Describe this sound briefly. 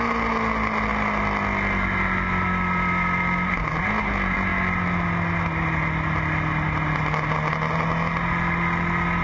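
2009 Kawasaki ZX-6R inline-four sport-bike engine at speed on a racetrack, recorded at the tail. Its pitch falls as the rider slows.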